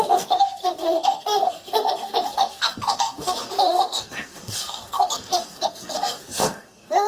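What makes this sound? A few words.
baby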